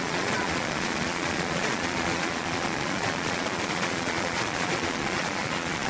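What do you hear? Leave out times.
Fast floodwater rushing over a flooded road and past its guardrails and bridge wall.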